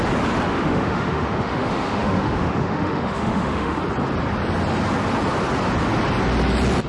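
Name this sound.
excavator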